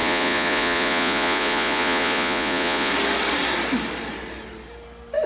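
Electric mixer motor running steadily at high speed with a whirring whine, then fading and winding down about four seconds in.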